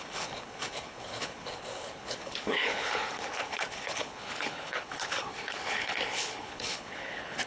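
Craft knife cutting through chipboard in a run of short, sharp, irregular cuts and scrapes, a dozen or more starting about two seconds in, as a circular hole is worked out of the board. The board rustles as it is handled.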